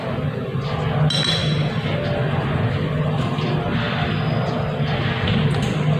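Small steel tweezers clinking twice in quick succession about a second in, a short metallic ring, as they are set down among the craft tools; otherwise only faint handling of paper.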